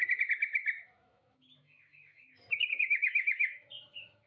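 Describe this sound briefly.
Yellow-vented bulbul (trucukan) singing.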